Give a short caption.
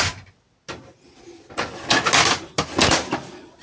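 Irregular plastic clicks, knocks and scraping as hands work the plastic housing of a Canon i-SENSYS LBP6670dn laser printer, prying at its covers and latches.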